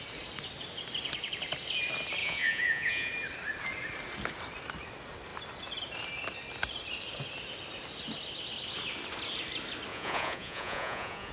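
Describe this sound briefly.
A songbird repeating a short, descending phrase several times, over a steady outdoor hiss.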